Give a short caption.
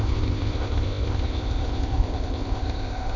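Honda X-ADV's 745 cc parallel-twin engine running steadily at a low idle, with a strong low hum, as the bike rolls slowly to a stop.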